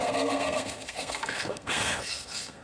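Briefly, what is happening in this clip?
Flush-cut saw cutting the protruding wedges off wedged through-tenons flush with the wood, in quick steady back-and-forth strokes.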